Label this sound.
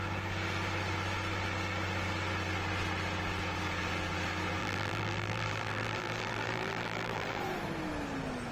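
tractor engine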